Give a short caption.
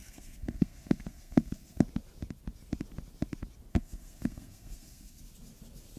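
Fingers and nails scratching and rubbing on a cardboard eyeshadow palette box, over a faint steady hiss.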